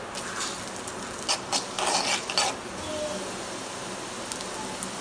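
Chopped onion frying in hot oil in a metal kadai, a steady sizzle. From about one and a half seconds in, a spell of utensil scrapes and clinks against the metal pan.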